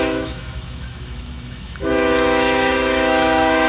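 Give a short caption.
Norfolk Southern diesel locomotive's multi-chime air horn blowing five blasts: two long, two short.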